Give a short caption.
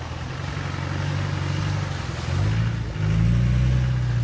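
Land Rover Discovery engine working hard off-road, revving up and down repeatedly.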